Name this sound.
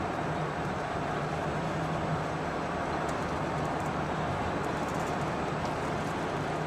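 car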